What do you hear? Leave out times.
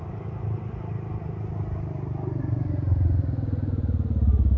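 A motor scooter approaches along an asphalt road over a low traffic rumble.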